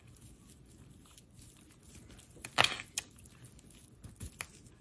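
Soft clicks and light rustling of a tangled multi-strand necklace being handled and untangled by hand, with a few sharper clicks a little past the middle.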